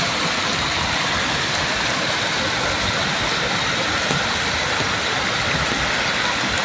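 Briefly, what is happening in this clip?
Shallow water running over low stone steps, a faint, steady rushing.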